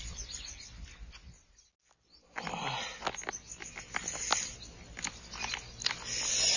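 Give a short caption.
Clicks and rustles of wild honeycomb being handled and chewed.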